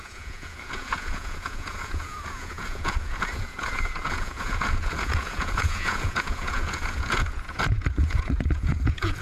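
A plastic sled sliding downhill over packed snow, a rough rumbling scrape with wind on the microphone that grows louder as it picks up speed. Near the end comes a quick run of hard bumps and scrapes as the sled jolts over rough snow and comes to a stop.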